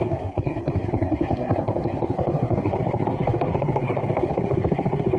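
WSK 125 motorcycle's single-cylinder two-stroke engine idling steadily, with an even, pulsing beat.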